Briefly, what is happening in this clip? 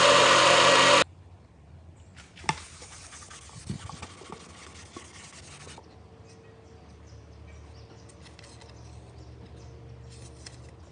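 A cloth pressed against a zelkova plate spinning on a wood lathe to rub on finish.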